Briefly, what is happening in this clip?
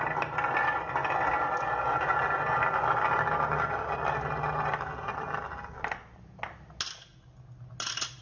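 Glass marbles rolling and clattering down carved wooden marble-run tracks: a few clicks as they are dropped in.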